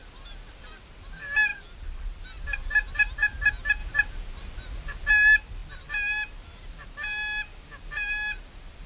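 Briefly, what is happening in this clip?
Geese honking as a flock passes over: a long series of short honks, some coming in quick runs, with a faint low rumble of wind underneath.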